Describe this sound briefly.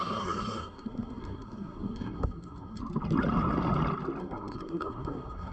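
Open-circuit scuba regulator breathing underwater.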